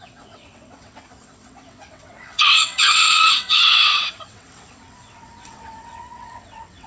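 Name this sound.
rooster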